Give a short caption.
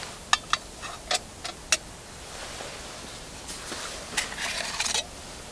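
Camp cookware being handled.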